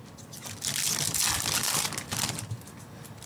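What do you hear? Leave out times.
Trading-card packs being torn open: wrappers tearing and crinkling in about four bursts, with short quiet gaps between them.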